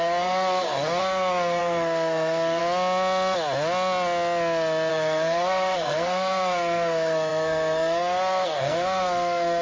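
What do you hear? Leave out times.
Two-stroke chainsaw ripping a log lengthwise.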